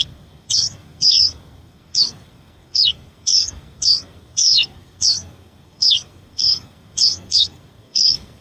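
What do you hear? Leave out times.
Songbird nestlings begging from the nest.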